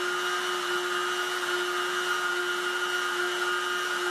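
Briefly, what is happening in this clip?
Handheld hot-air heat gun running steadily, its fan giving a continuous even whine with a few steady tones while it heats and softens plastic.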